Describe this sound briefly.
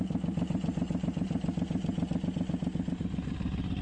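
Suzuki Boulevard M109R cruiser's big V-twin, fitted with swept chrome aftermarket pipes, idling steadily with an even pulse.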